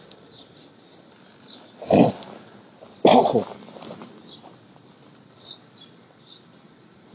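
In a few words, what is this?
animal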